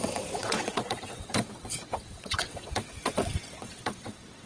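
Irregular sharp clicks and light knocks from a spinning rod and reel being handled aboard a small boat right after a cast, a few each second at first and thinning out towards the end.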